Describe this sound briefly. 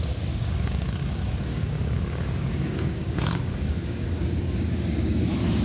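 Harley-Davidson motorcycles riding past one after another, their engines a steady low rumble that swells as each bike goes by, with some revving. Voices of a crowd are underneath.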